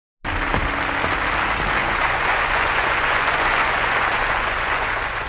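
Audience applauding: a steady round of clapping that starts abruptly about half a second in and fades out near the end.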